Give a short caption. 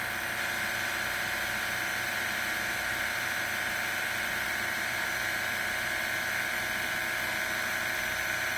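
Milltronics RW15 CNC vertical machining center running, giving a steady high-pitched motor whine that holds one pitch throughout.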